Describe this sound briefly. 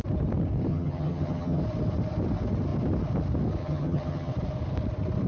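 Wind buffeting the microphone on a moving motorcycle, with the motorcycle engine running underneath: a loud, steady low rumble.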